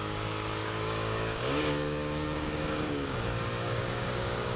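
Motorcycle engine running under way, with wind rush: its note climbs in pitch as the throttle opens about one and a half seconds in, holds, then drops back partway about two seconds later.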